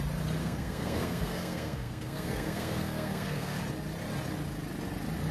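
ATV engine running, its pitch rising and falling a little with the throttle over rough mechanical noise.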